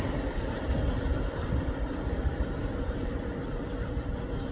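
Covered hopper cars at the tail of a manifest freight train rolling away down the track, a steady rumble of wheels on rail that slowly fades.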